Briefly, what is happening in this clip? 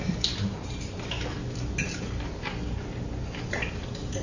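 Cutlery clinking and scraping on dinner plates in scattered light strokes.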